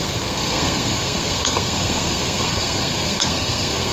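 Two sharp single clicks of a computer mouse, one about one and a half seconds in and another nearly two seconds later, over quiet room tone.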